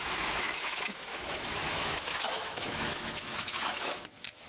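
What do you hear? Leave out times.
Wet concrete sliding down a concrete truck's chute and being scraped along with a concrete rake.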